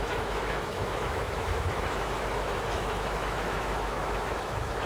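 Steady rush of running water from a garden pond's water feature, an even splashing hiss that neither rises nor falls.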